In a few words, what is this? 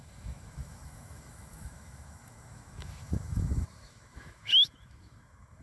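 wind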